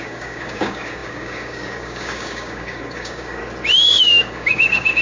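A person whistling: one high note that rises and then falls about four seconds in, followed by a quick warbling run of short notes.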